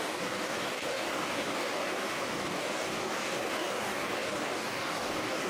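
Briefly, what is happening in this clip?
Small rocky stream rushing steadily over stones.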